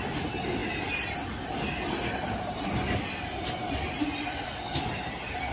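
Enclosed autorack cars of a CSX freight train rolling past: a steady rumble of steel wheels on rail, with a faint steady squeal and a couple of sharp clacks.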